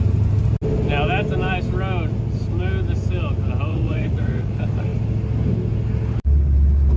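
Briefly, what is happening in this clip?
Old Chevy C10 pickup truck's engine and road noise heard from inside the cab while driving, a steady deep drone that changes abruptly a few times.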